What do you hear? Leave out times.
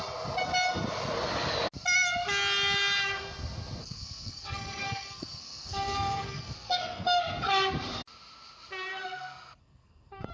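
Electric passenger trains sounding their horns as they approach: repeated blasts that switch between a lower and a higher note, over the rumble of the passing train. The horns come from three separate clips.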